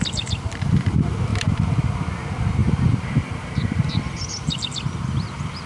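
Birds chirping in short bursts near the start and again near the end, over a low gusty rumble, with one sharp pop about a second in.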